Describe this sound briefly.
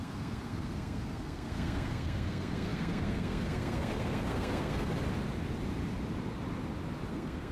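Ocean surf: waves breaking and washing up the beach.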